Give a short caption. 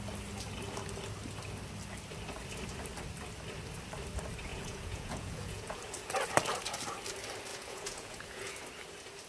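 A dog panting close by, over a steady hiss of falling rain, with a few sharp clicks now and then.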